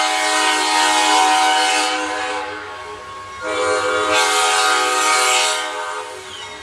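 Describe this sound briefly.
Locomotive horn sounding three long blasts, a short one.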